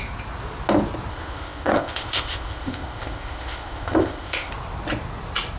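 Irregular light clicks and taps, about nine in all, as old battery power cables and their metal terminals are handled and knock against parts in a truck's engine bay.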